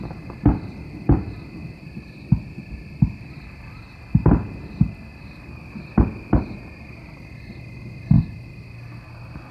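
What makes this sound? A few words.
fireworks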